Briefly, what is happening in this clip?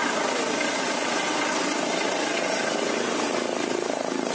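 A light helicopter with a shrouded tail rotor hovering low and settling onto the pad: steady, dense turbine and rotor-wash noise with a faint whine.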